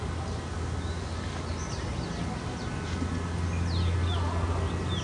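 Distant earthmoving machinery (excavators and bulldozers) running with a steady low engine drone that grows a little louder about two and a half seconds in. Birds chirp over it in short, falling calls.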